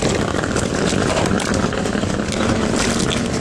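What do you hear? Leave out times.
A vehicle engine running with a steady low hum.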